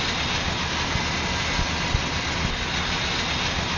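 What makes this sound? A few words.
water blaster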